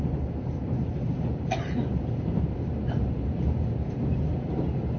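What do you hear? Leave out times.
Running noise of an electric limited express train heard from inside the car: a steady low rumble, with a few brief clicks or knocks scattered through it.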